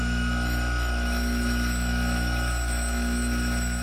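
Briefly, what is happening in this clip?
Benchtop grinder with a diamond wheel and a Proxxon rotary tool both running: a steady motor hum with a high, steady whine.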